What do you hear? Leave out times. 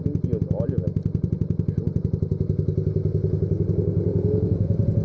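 Yamaha Factor 150's single-cylinder four-stroke engine running at a steady idle.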